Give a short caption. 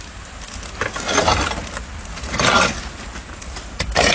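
Metal baking trays being handled.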